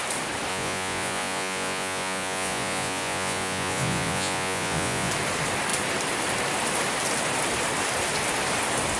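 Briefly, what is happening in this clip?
Heavy rain pouring steadily onto a paved street and parked cars.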